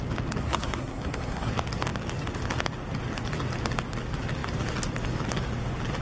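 Rain falling, with many close, sharp drop taps over a steady low rumble.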